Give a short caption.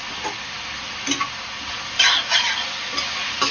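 A metal ladle stirring cauliflower masala in a metal kadai, with irregular sharp clinks and scrapes of the ladle against the pan over a low steady frying hiss.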